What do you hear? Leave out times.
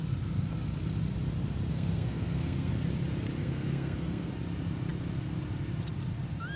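A steady low rumble of background noise.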